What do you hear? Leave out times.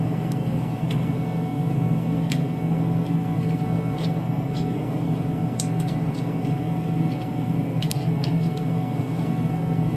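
A steady low hum, with faint scattered clicks and rustles from fingers handling and peeling back the cut, leathery shell of a ball python egg.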